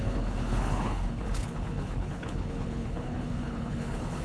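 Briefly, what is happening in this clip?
Engine and road rumble of a moving 4-ton truck heard from inside its cab: a steady, loud low drone with passing traffic.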